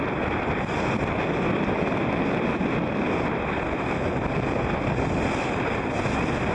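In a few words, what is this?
wind noise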